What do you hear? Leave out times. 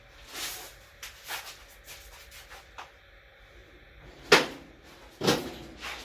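Sheet-metal car parts being handled and set down: scattered clunks and scrapes.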